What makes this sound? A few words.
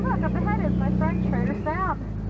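boat motor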